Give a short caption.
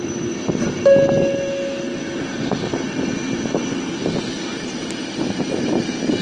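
Passenger train coaches rolling slowly past and pulling away, wheels running over the rails with repeated clicks.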